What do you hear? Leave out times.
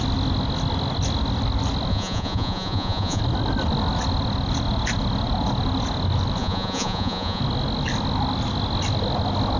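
Steady high-pitched night chorus of crickets or katydids over a background hiss.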